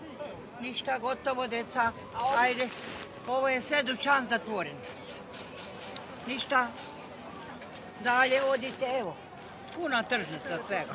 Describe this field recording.
atmosphere of the market with tree dialogues between urban customers and farmers